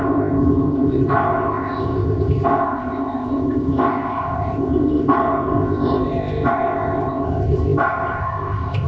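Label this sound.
church bell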